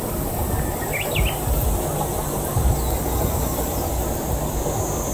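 Outdoor ambience: a steady low rumbling noise with a brief high chirp about a second in.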